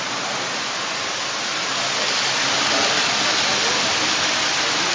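Steady rushing din of a busy hall, with indistinct voices underneath it.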